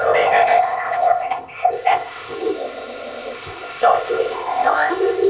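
Children's voices: giggling and wordless vocal sounds, with a long drawn-out sound in the middle.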